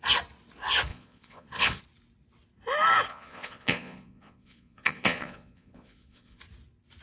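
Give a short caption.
A knife blade scraping and picking through dry, shredded fibrous tinder on a wooden board, in a series of short, irregular scrapes.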